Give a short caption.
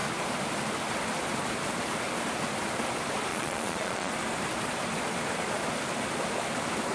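Twin small waterfalls in a stream pouring over rocks into a shallow pool: a steady rush and splash of falling water.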